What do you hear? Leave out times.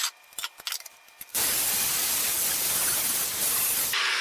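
Angle grinder grinding a too-high weld ridge down on a steel plate: a loud hissing grind in several long stretches, each stopping suddenly.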